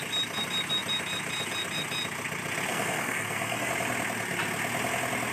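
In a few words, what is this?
forklift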